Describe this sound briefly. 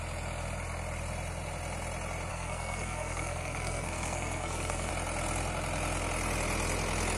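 Tractor diesel engine running steadily while pulling a tined cultivator through the soil.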